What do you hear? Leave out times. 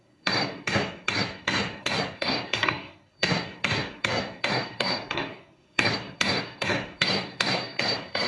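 Hand hammer striking a small copper bar on an anvil, rough-forging it square.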